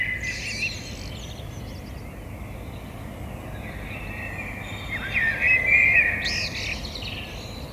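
Birds singing: bursts of chirping, whistled phrases, loudest about five and a half seconds in, over a steady low background noise.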